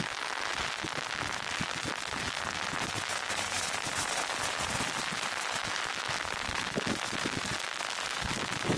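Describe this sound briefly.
A steady, rain-like hiss with no break.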